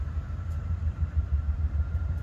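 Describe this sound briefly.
Diesel locomotives of a freight train running as they approach and pass at low speed, a deep pulsing engine rumble.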